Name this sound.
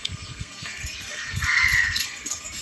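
bird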